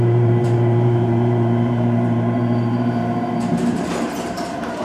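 KONE hydraulic elevator's pump motor humming steadily as the car rises. The hum stops about three and a half seconds in as the car levels at the floor, and the car doors slide open near the end.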